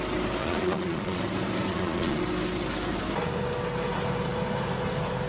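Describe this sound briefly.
Heavy machinery running loudly, a dense noise with steady engine tones.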